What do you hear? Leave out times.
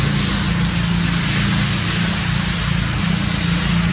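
A steady low hum, unchanging in pitch, with faint rustles and ticks of dry leaves as a baby macaque shifts and steps on the leaf litter.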